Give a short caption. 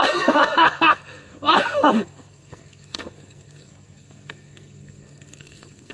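A man's wordless vocal outbursts as Mentos foam erupts from the Pepsi bottle at his mouth.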